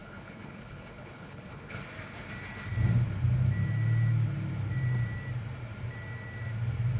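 Car engine cranking briefly and catching about two and a half seconds in, then idling with an uneven, wavering note: a slight stumble on start-up, the mixture going a little lean for a moment on an engine in the middle of being tuned. A high warning chime beeps five times, about once a second, from the start-up on.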